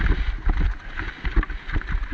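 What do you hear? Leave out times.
Mountain bike rolling fast down a dirt singletrack, heard through an action camera riding on the bike or rider: a continuous rumble of tyres and wind on the microphone, with frequent knocks and rattles as the bike hits bumps.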